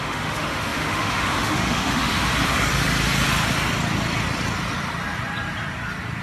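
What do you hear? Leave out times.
Motor vehicles passing on a road, one after another.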